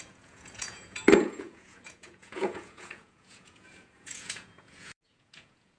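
Metal hand tools and loose timing-chain parts clinking against a bare engine block during dismantling: a few separate sharp metallic clinks that ring on briefly, the loudest about one and a half seconds in, others near three and four and a half seconds. The sound cuts off suddenly about five seconds in.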